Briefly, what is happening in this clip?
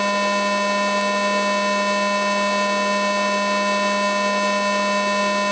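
Steady electrical hum made of several constant tones over a faint hiss, unchanging.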